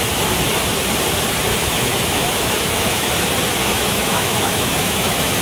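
Waterfall pouring into a rock plunge pool: a steady, unbroken rush of falling water.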